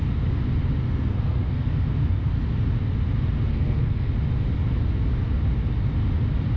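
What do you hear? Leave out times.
Steady low rumble of a Shinkansen bullet train running at speed, heard from inside the passenger cabin.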